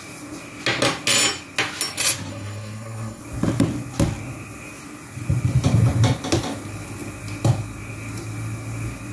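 Metal spoons and dishes clinking and knocking together in a string of separate clatters, some in quick clusters and some single knocks.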